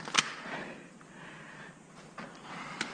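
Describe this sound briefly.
A series of sharp knocks and thunks with shuffling movement in a small, echoing room.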